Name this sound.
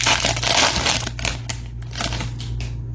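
card pack wrapper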